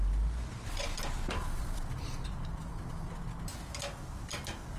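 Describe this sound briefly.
Scattered metallic clicks and clinks from a hydraulic bottle-jack axle press being worked in short strokes.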